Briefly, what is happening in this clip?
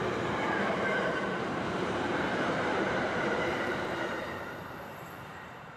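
Container freight train's wagons rolling past on the rails, a loud steady rolling rumble and rattle.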